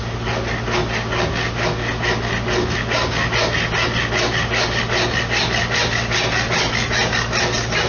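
Hand saw cutting through old wooden dowels in steady back-and-forth strokes, about two to three a second. The strokes start soft, grow louder as the cut goes on, and stop shortly before the end.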